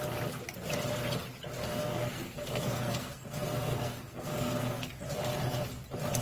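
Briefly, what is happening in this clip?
Top-load washing machine agitating a load of towels in water.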